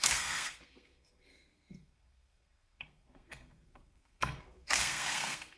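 Makita 18V cordless driver running in two short bursts, backing Torx screws out of a ZF 6HP26 mechatronic valve body, with a few light clicks in between.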